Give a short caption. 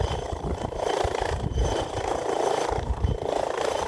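Twin-engine turbine helicopter hovering low: a steady, loud rotor chop with an uneven low rumble beneath it and a faint high turbine whine.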